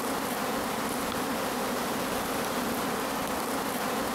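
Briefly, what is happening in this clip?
Many honey bees buzzing in a steady hum as they fly around the hives, with a few faint clicks.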